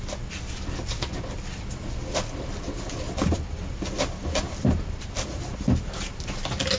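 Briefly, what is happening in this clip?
Irregular clicks and knocks of a homemade steel machine vice being handled on a workbench, its parts shifted and the body moved and set down.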